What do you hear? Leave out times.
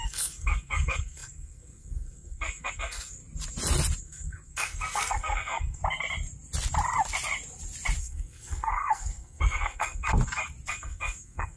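Fowl-like clucking calls coming in short repeated bouts, with two sharp knocks.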